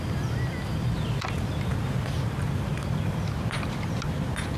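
Gateball play: a sharp crack about a second in, like a mallet striking a hard ball, then a string of fainter, irregular clicks over a steady low rumble.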